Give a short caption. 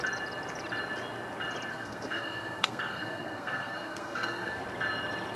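A New Jersey Transit electric passenger train approaches, running with a steady rumble.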